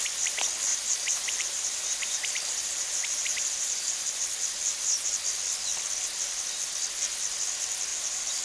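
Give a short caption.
A steady chorus of crickets chirping, high-pitched with a fast, even pulse.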